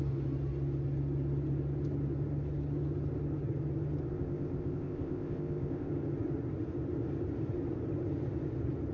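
Steady low rumble of engine and tyre noise inside a Honda City Type Z's cabin as it cruises at highway speed.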